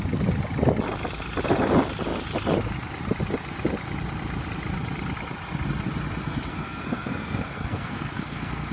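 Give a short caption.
Vintage tractor engine running steadily as it pulls a plough through the soil, easing slightly as it moves away.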